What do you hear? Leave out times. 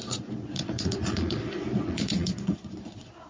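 Scattered light clicks, taps and scrapes from handling an electric drill's plastic housing and a screwdriver as the drill is reassembled, with a few sharper knocks.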